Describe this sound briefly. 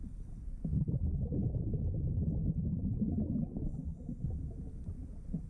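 Scuba diver breathing through a regulator underwater: a low bubbling rumble of exhaled bubbles alternating with a faint high hiss on each breath in, about three slow breaths.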